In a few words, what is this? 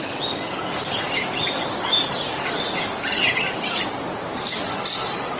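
birds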